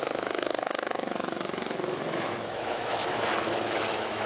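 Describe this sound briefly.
AgustaWestland Wildcat helicopters flying past.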